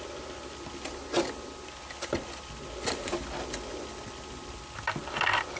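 Sparse light clicks, knocks and scrapes of a hand moving inside a wire chinchilla cage around a wooden hide, the loudest a short cluster near the end, over a faint steady hum.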